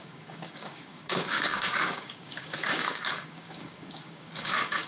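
Loose plastic Lego bricks clattering and rattling as a hand rummages through a box of them, in a few short bursts, the loudest about a second in.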